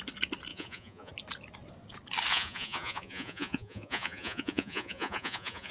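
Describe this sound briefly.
A person eating close to the microphone: irregular wet chewing and crisp, crunchy bites of spicy noodles, sausages and fried battered snacks.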